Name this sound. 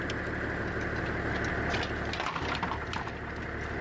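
car dismantling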